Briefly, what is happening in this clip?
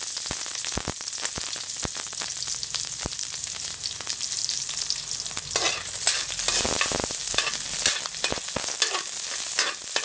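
Sliced onions and garlic sizzling in hot oil in a large metal wok, stirred with a metal ladle that scrapes and clicks against the pan.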